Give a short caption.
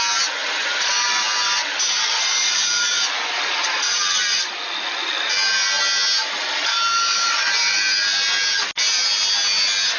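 Angle grinder with an abrasive disc cutting and grinding a steel cleaver blank: a harsh hiss with a whine, easing and coming back several times as the disc is pressed into the steel and eased off.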